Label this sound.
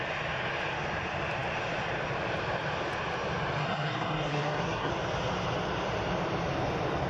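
jet airliner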